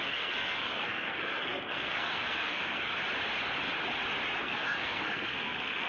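Dump truck engine running steadily under load as the truck creeps forward with its bed raised, heard as a loud, rough, even noise with no clear pitch.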